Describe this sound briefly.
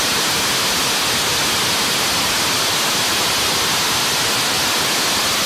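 Rows of bobbin braiding machines running together: a loud, steady, even din, strongest in the high range, with no separate beats.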